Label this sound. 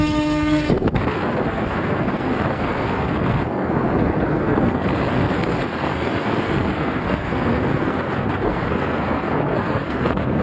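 model airplane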